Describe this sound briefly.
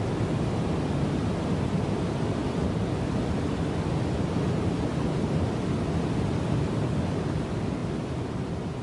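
Waterfall pouring heavily into a rocky plunge pool.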